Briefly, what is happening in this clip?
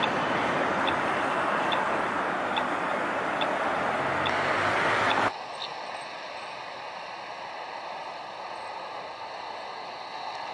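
City tram running on street track amid traffic noise.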